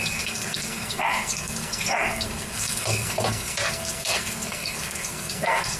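Minced garlic sizzling in hot oil in a wok as it is browned, with a metal spoon stirring and knocking against the wok in a string of short strokes.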